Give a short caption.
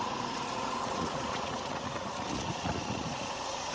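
Suzuki V-Strom DL650's V-twin engine running while the bike is ridden; its pitch and loudness rise and fall.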